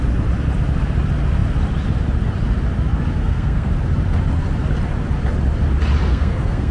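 City street ambience: a steady low rumble of traffic under a general hiss, with a brief swell of hiss about five and a half seconds in.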